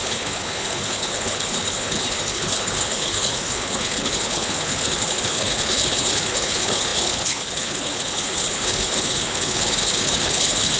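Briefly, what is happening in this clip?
Hail shower.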